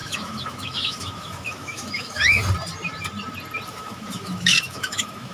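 Small caged parrots chirping sporadically with short, rising calls, along with light clicks and scuffling from birds moving about the wire cages, over a faint steady hum.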